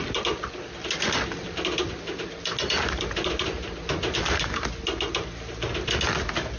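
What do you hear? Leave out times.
Trailer winch ratcheting in repeated bursts of quick clicks as it pulls a large, heavy water tank onto the trailer, over a steady hum.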